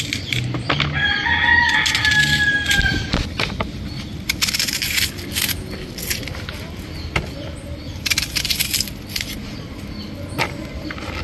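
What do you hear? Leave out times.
Knife slicing an onion held in the hand, a run of short sharp clicks as the blade cuts through.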